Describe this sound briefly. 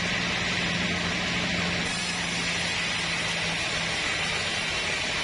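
Sawmill band saw running steadily and cutting through a teak log: a constant motor hum under a loud hiss of the blade in the wood.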